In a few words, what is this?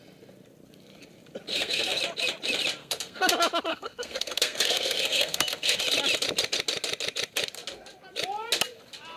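airsoft gun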